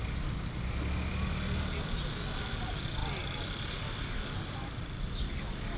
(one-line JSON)
{"title": "介壽澳口公園, Nangan Township - In the Park", "date": "2014-10-15 06:54:00", "description": "Sitting Square Park, Traffic Sound", "latitude": "26.16", "longitude": "119.95", "altitude": "80", "timezone": "Asia/Taipei"}